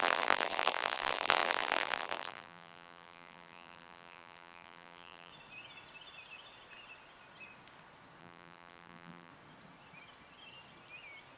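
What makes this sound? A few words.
rain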